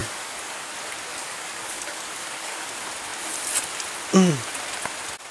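A steady, even hiss, with a brief word spoken about four seconds in; the hiss drops away abruptly near the end.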